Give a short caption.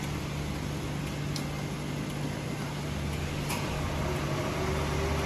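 A steady low mechanical hum.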